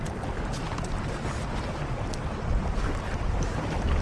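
Steady wind rumbling on the microphone over the wash of choppy lake waves against a concrete shoreline.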